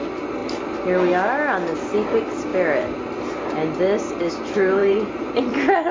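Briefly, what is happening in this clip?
A motorboat engine running steadily, with a low hum under water and wind noise.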